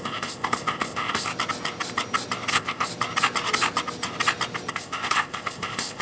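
English bulldog panting rapidly: a fast train of short, breathy in-and-out strokes.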